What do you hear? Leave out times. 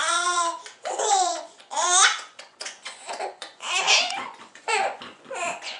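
Infant laughing in a string of bursts.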